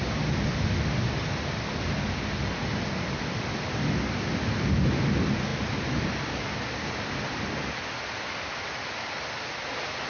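Heavy rain pouring steadily, with a low rumble under it that swells about halfway through and dies away about seven and a half seconds in.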